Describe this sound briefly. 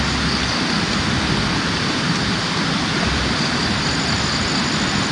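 Steady rushing outdoor background noise.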